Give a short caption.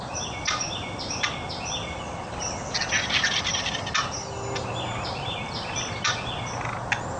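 Wild turkeys gobbling and calling while small birds sing.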